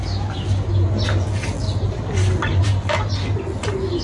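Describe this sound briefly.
Birds chirping: scattered short calls over a low steady hum.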